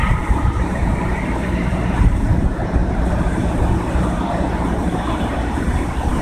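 Steady low rumble and wind buffeting the microphone while the FDNY fireboat Three Forty Three runs its water cannons.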